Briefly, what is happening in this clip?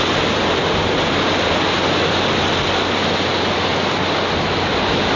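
Rough Atlantic surf breaking and washing among coastal rocks.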